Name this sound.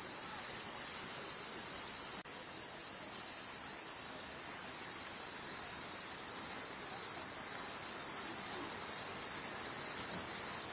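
insects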